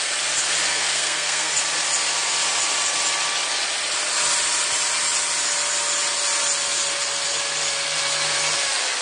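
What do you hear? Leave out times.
Electric angle grinder with a green flap sanding disc grinding steel held in a vise, cleaning rust off down to bare metal ahead of welding. The grinder runs steadily.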